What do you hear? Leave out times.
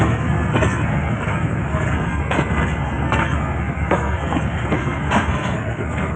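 Pakistan Railways diesel-electric locomotive pulling away with a train.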